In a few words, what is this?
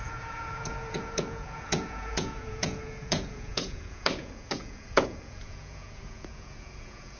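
hammer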